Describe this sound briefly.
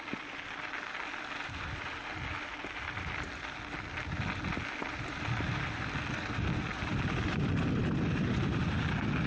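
A mountain bike rolling downhill on a gravel dirt trail, with tyre noise and wind rushing over the phone's microphone.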